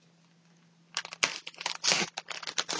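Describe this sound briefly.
Packaging crinkling as skeins of yarn are handled and taken out.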